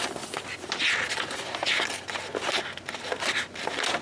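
Sheets of sticker paper being handled and a page turned in a discbound book: a string of short paper rustles and soft taps.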